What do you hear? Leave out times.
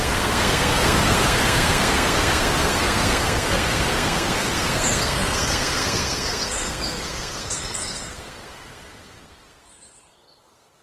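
A waterfall rushing loudly with birds chirping over it.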